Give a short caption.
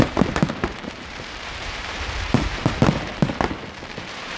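Aerial fireworks display.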